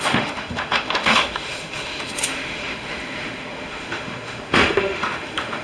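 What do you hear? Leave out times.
A bunch of keys jangling and a key being worked in a door's deadbolt lock.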